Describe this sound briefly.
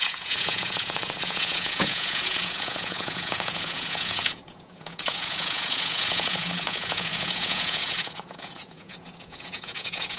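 A steel tube being sanded by hand with abrasive paper.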